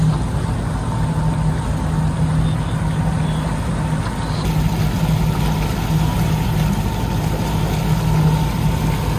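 A boat's engine running steadily, a constant low hum, with a faint higher whine and rushing wind and water noise.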